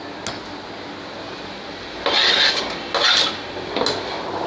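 Kitchen knife scraping chopped fenugreek leaves off a plastic cutting board: two short scrapes about a second apart, with a light click of knife or board before and after.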